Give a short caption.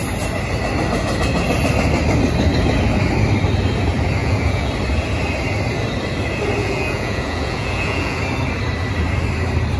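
Double-stacked intermodal well cars of a freight train rolling past: a steady deep rumble and clatter of steel wheels on rail, with a faint wavering wheel squeal above it.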